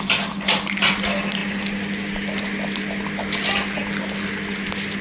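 Young macaques eating raw green bean pods: short crisp crunches and snaps of chewing, thickest in the first second or so and scattered after, over a steady low hum.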